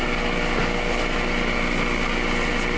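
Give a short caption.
1952 Zenith H-503Y AM tube radio coming on.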